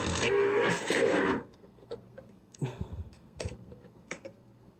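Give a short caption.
Stick blender's motor whirring as it blends ice cream and milk in a glass mug, its pitch wavering.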